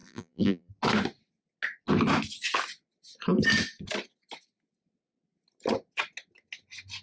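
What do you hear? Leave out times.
Cardstock and patterned paper handled on a cutting mat: scattered taps, clicks and rustles.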